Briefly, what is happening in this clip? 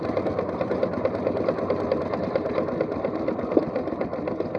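4-inch scale McLaren steam traction engine running on the move: a fast, steady mechanical clatter from its motion and gearing, with a few sharper knocks.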